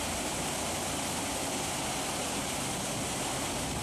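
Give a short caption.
Big-river whitewater rushing steadily through a wave train of standing waves, with the engine of a cabin jet boat running underneath as the boat surfs the waves.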